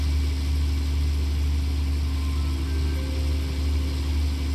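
Steady low rumble of a diesel express train idling at a standstill. Its engines run evenly, with no rise or fall.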